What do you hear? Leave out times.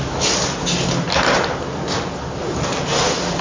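Handling and movement noise.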